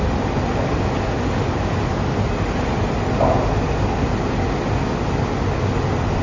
S-Bahn-Station-leisesRauschen-DongCorona-Durchsage
Empty city train station, in the middle comes an announcement about Corona measures, signaled by a ding-dong.
covid-19, loudspeaker, quiet, station, subway